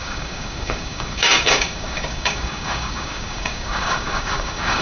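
Stiff rawhide sheath and rawhide lace being worked by hand during stitching: one sharp click about one and a half seconds in, then a few faint ticks and rustles.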